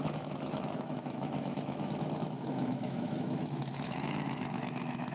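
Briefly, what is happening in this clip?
Drag car doing a burnout.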